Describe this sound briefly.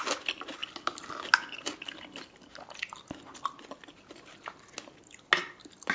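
Mukbang eating sounds: slurping and chewing noodles from a spicy Korean stew.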